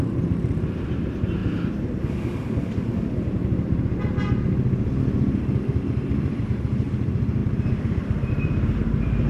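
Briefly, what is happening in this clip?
Motorcycle engine running steadily at low revs while the bike rolls slowly, a low rumble throughout.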